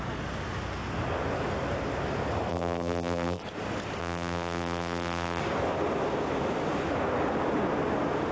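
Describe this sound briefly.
Steady rush of water and wind on the microphone from a moving canal tour boat, with a low engine hum beneath.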